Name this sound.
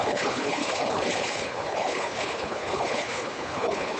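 river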